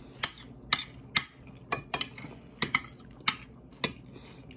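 Cutlery clinking against a dinner plate while eating: about nine sharp clicks at irregular intervals over three and a half seconds.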